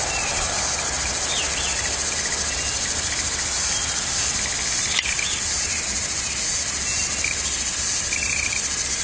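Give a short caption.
Outdoor summer ambience: insects chirring steadily and high-pitched.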